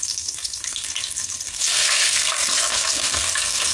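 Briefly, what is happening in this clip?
Cumin seeds and whole green chilies sizzling in hot oil in a non-stick wok.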